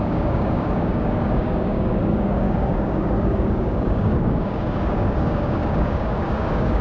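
Steady wind noise rushing over the microphone on a ship's open deck at sea, with a low, steady hum of the ship's machinery underneath.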